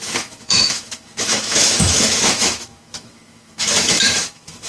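Clear plastic bag crinkling and rustling in bursts as small piano pedal parts are dropped into it and it is handled, with a sharp click about half a second in.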